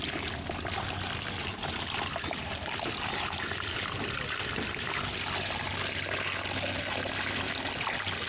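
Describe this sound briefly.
Muddy water pouring and trickling steadily from a cut in a mud bank into a bamboo basket full of small fish.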